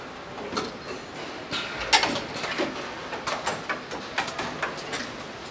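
Car body-shop assembly line: a steady factory hum with a run of sharp metallic clacks and short hisses from the body jig and handheld tool. The loudest clack comes about two seconds in.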